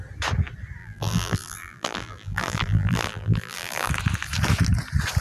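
Footsteps on stony, dry ground: irregular scuffs and clicks of stones underfoot, busier in the second half.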